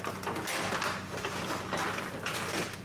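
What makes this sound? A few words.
plastic sheet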